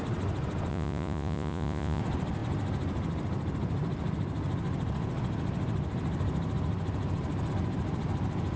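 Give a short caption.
Helicopter engine and rotor noise heard from inside the cabin in flight.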